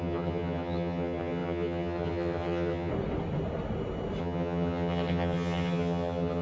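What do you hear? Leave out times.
R42 subway car running through a tunnel, heard from inside the front car: a steady loud rumble of steel wheels on rail and traction motors, with a few sharp clicks along the way.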